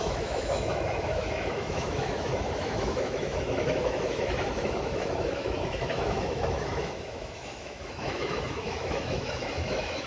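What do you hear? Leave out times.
Freight train of autorack cars rolling past: a steady rumble of steel wheels on rail.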